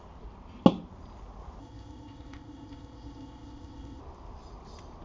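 A single sharp metal clank about half a second in, with a short ringing decay: the domed steel lid of a PRO-Q Excel 20 bullet smoker being set down.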